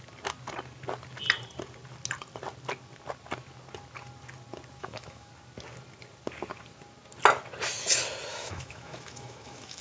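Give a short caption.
Close-miked eating by hand: fingers working rice and curry on the plate.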